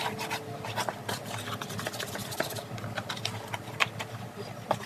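A cloth rubbing and scrubbing over a white sneaker, heard as faint scratching with a scatter of small clicks and taps as the shoe is handled and turned.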